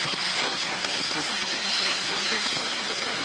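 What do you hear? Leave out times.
Multirotor camera drone's motors and propellers heard from its own onboard camera: a steady high whine over a broad rushing hiss, with slight shifts in pitch as the drone manoeuvres.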